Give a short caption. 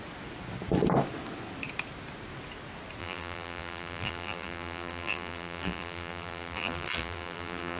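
Sparse clicks and taps from handling silver-plated copper wire and small hand tools.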